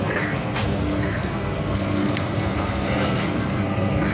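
Gas-fired tandoor burner running with a steady rush and a faint low hum, with a few faint clicks.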